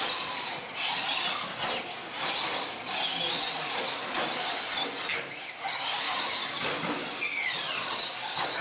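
2WD Slash radio-controlled short-course trucks running on a dirt track, their motors and gears giving high whines that rise and fall over a dense hiss, echoing in the hall.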